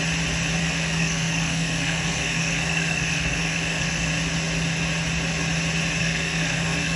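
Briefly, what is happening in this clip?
Airbus A320 jet engines idling steadily at the gate: a constant low hum under a high whine, unchanging in pitch and level. The engines are being kept running after parking because the aircraft's APU is inoperative and ground power is not yet connected.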